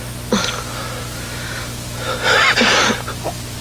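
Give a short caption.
Breathy gasps and moans, about four of them.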